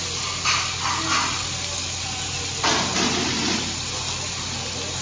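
Steady sizzling hiss of meat grilling at a Korean barbecue restaurant, with a few brief muffled room noises about a half and two and a half seconds in.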